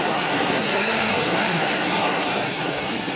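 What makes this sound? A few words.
jet engine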